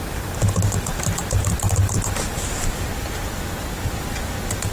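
Typing on a computer keyboard: a quick run of key clicks for about two seconds, then two more clicks near the end.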